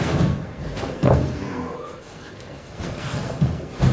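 A few dull thuds and shuffles of bare feet and a body on a padded dojo mat as one man is taken down to the floor with an aikido nikyo technique; the clearest thud comes about a second in, with a softer one near the end.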